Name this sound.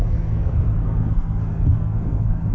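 boat motor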